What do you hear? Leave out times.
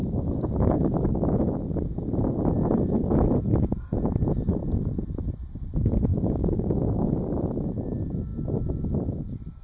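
Dogs' paws pounding and crunching over frozen grass and dry leaves as several large dogs gallop in play, with a quick rhythm of footfalls.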